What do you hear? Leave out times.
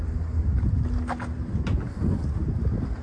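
Footsteps and rustling of plastic tarp underfoot as someone walks slowly, with a few sharp clicks.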